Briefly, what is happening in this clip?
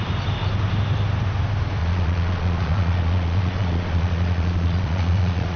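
Diesel-electric locomotive's engine running with a steady low drone that grows louder as it approaches hauling a passenger train.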